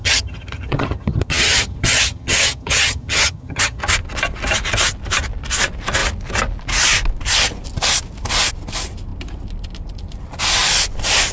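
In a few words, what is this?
brush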